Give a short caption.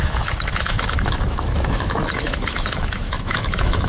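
Mountain bike rolling down a rocky natural trail: tyres crunching over stones and gravel and the bike rattling with frequent sharp knocks, over a low rumble of wind on the microphone.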